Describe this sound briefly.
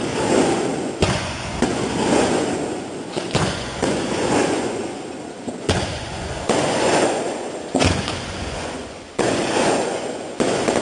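Aerial fireworks shells bursting in a steady barrage.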